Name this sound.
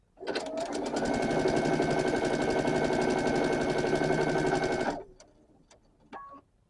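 sewing machine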